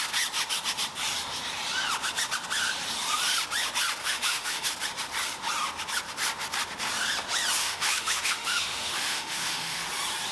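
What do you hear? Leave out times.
Stiff brush scrubbing a tyre sidewall lathered with foaming tyre cleaner.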